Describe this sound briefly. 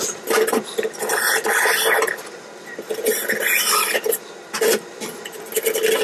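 Scissors trimming excess monofilament polyester screen mesh from a wooden frame: irregular runs of snipping and scraping, with short gaps between cuts.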